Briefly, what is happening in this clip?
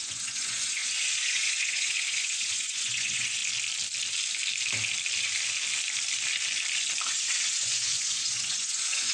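Batter-coated chillies (chilli bajji) deep-frying in hot oil in a wok: a steady, dense sizzle. A few faint clicks come from the metal ladle as they are turned.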